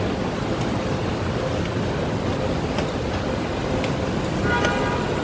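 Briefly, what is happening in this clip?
Steady industrial background noise inside a large factory warehouse, with a faint steady tone and a few sharp clicks.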